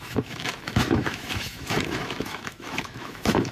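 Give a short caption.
Cardboard shipping box being pried open by hand: cardboard and packing tape rustling and tearing.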